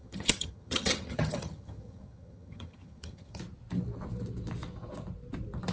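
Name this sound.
transfer tape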